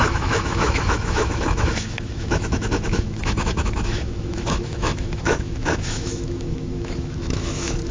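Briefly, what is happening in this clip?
A fine steel fountain-pen nib scratching across paper as words are written, stroke by stroke, with the light feedback of the nib on the paper. A faint steady hum runs underneath.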